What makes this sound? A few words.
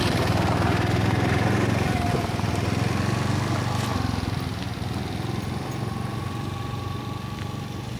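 motorbike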